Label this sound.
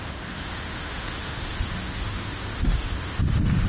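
pool water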